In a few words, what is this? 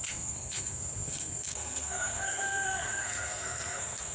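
rooster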